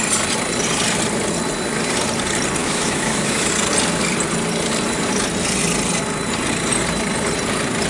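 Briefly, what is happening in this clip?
Steep-grade rail monorail car's drive unit running steadily with a mechanical rattle as the car travels along its rail.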